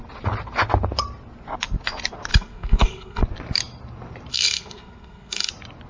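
Hand tools being picked up and handled: a string of sharp clicks, clinks and knocks, the loudest knock about three seconds in, with two short rasping scrapes a little after the middle.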